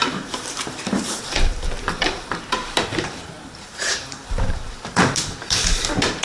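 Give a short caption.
Eating fufu by hand: crinkling plastic wrap as the fufu is unwrapped, soft squishes of the dough being pinched off, and scattered clicks and light knocks of hands and fingers against bowls, plates and the table.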